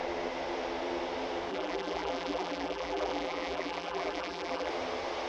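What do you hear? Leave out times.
Airbus A400M Atlas's four Europrop TP400-D6 turboprops running as it taxis, a steady propeller drone with several low humming tones and a high whine.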